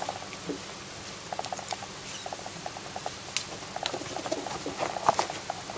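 A cat moving about on a fabric-covered chair back: faint, quick runs of soft ticks and scratches, with one sharper click about five seconds in.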